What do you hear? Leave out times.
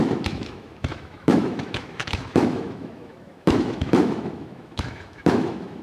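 Bolognese-style fireworks battery.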